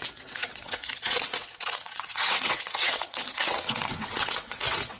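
Foil wrapper of a Pokémon TCG booster pack crinkling and tearing as it is opened by hand, in a dense run of crackles that stops near the end.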